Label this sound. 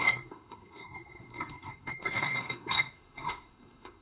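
rocker arm parts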